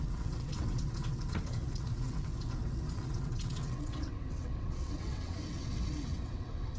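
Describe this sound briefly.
Water running out of a bare copper tub-spout stub and splashing into a bathtub, a steady rush.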